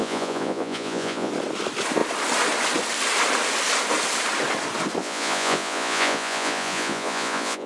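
Wind buffeting the microphone over the rush and splash of choppy water along the hull of a sailing yacht under sail. The hiss changes abruptly near the end.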